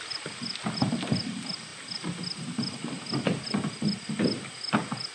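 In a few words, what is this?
footsteps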